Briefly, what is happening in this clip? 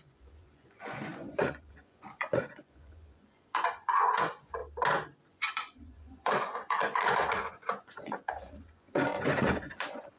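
Irregular clicks, rattles and rustling of a plastic toy train engine.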